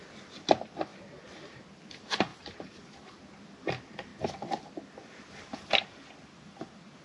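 Light, irregular clicks and taps of plastic parts being handled: a plastic fuel pump module housing, its flange and wiring, worked by gloved hands. There are about a dozen short knocks at uneven intervals, none in a rhythm.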